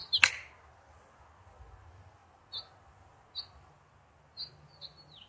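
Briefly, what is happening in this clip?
A golf club strikes a ball on three chip shots.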